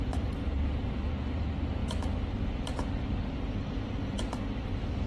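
Sharp clicks from a laptop being worked through a file-browsing dialog: a few single clicks, then four quick double clicks in the second half, over a low steady hum.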